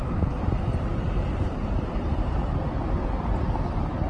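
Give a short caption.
Articulated city tram rolling along street rails, a steady rumble among car traffic.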